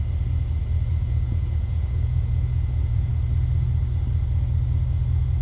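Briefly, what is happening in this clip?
Steady, low engine rumble with an even pulse, with a thin steady high whine over it and a few faint knocks.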